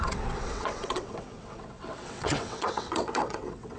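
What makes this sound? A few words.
handling noise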